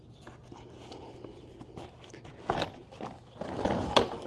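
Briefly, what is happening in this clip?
Tusk collapsible camp chair being assembled: the fabric seat rustling and the frame poles clicking as the seat's corner pockets are pulled over the frame tips.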